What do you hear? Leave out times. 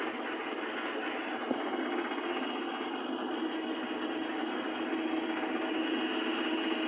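Metal lathe drilling a bore into a spinning spacer blank with a large twist drill under flood coolant: steady motor and cutting noise.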